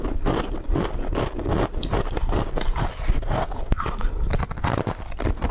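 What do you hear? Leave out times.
Close-miked biting and crunching of hard, granular layered frozen ice: dense crackling crunches, bite after bite.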